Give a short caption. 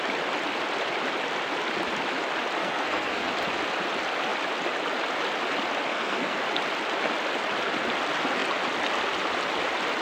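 Shallow, fast river running over a stony bed.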